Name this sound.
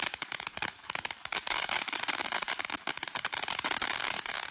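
fireworks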